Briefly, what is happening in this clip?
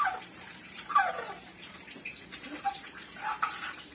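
A pet animal giving several short whining calls that fall in pitch.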